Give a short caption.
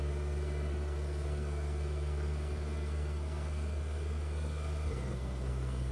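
BMW K1100LT motorcycle's inline-four engine running at steady revs while riding.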